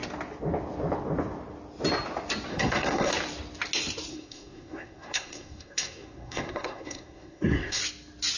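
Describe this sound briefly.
Hand tools clicking and clinking on metal as bell housing bolts are fitted between a diesel engine and its gearbox.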